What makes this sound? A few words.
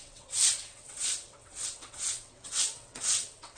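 broom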